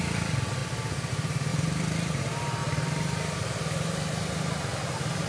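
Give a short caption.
A small engine running with a steady, low hum that has a fast, even pulse.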